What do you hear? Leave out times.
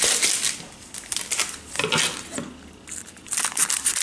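Crinkly wrapper of a hockey card pack rustling as it is handled and its sealed top edge is cut off with scissors.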